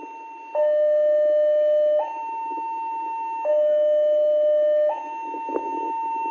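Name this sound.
crossing alarm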